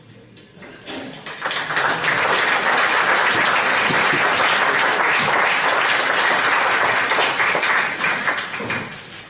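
Audience applauding, building up about one and a half seconds in, holding steady, then dying away near the end.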